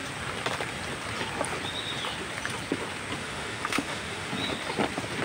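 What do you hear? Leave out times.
Close-miked chewing and lip-smacking while eating a handful of rice and pork: irregular wet smacks and clicks.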